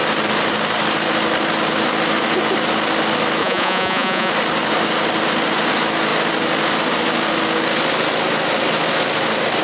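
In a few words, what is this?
lawn mower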